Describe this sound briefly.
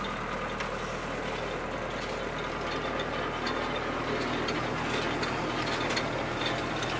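A Grimme HLS 750 trailed potato harvester at work behind a Fiat 65-94 tractor: the tractor's diesel engine runs steadily under the rattle of the harvester's chain sieve webs.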